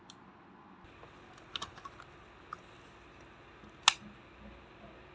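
Small plastic clicks and handling sounds from a mobile-phone battery being taken out and fitted into the clip of a universal battery charger: a few scattered clicks, the sharpest about four seconds in.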